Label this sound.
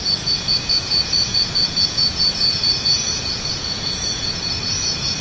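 insects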